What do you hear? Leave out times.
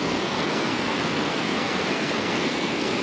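Ocean surf breaking and washing up over wet sand at the water's edge.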